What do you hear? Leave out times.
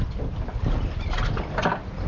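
Wind buffeting the microphone on a small boat, an uneven low rumble, with a few short knocks scattered through it.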